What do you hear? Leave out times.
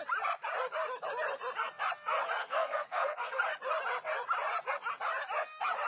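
A pack of hunting dogs barking and yelping over one another without a break, at a downed wild boar.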